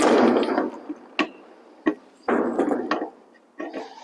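An adjustable wrench turns a Teflon-taped brass air fitting one more turn into the port of an air brake chamber, to set which way the fitting points. There is a scraping creak at the start, then a few sharp metal clicks and knocks from the wrench and fitting.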